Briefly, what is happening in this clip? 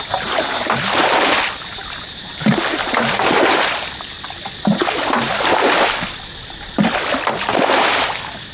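Muddy water being bailed out of a flooded rice-paddy ditch with a plastic bucket.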